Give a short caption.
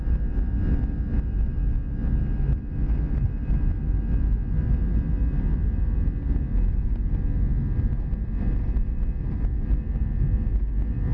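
Airbus A320's two jet engines at takeoff thrust, heard from inside the cabin beside the wing during the takeoff roll and lift-off. A steady heavy rumble with a steady engine whine over it, and scattered short knocks.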